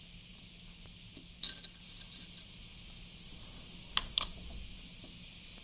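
Candy-coated chocolate buttons clicking against a ceramic plate and each other as they are picked up and set down: a short clatter one and a half seconds in, then two sharp clicks near the end.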